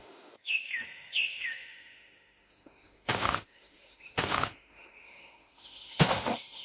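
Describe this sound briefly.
Small birds chirping in runs of short falling chirps.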